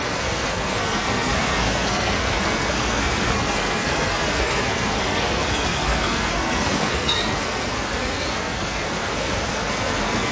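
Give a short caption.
Waterfall: a steady, even rush of water cascading over rocks, with faint brief high tinkles scattered here and there.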